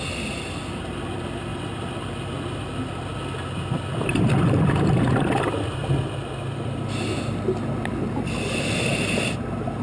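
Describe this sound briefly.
Scuba diver breathing through a regulator underwater.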